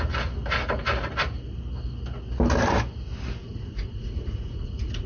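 Hand handling the inline fuel filter and its loosened metal line fittings: scattered rubbing and light clicks, with one louder scrape about two and a half seconds in.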